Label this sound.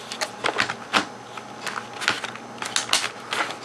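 laptop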